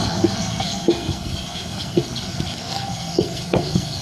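Marker pen writing on a whiteboard: faint, with about seven short, sharp stroke sounds at irregular intervals.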